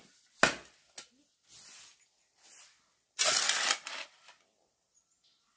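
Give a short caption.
Irregular knocks and thuds, some in quick pairs, with a few longer scraping or rustling bursts between them.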